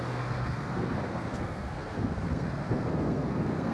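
Wind buffeting the microphone, with water rushing along the hull of a small sportsboat planing down the waves in a rough sea. The noise is loud and steady.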